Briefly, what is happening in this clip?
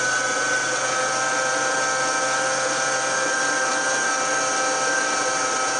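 Electric stand mixer running steadily, beating cake batter in a steel bowl.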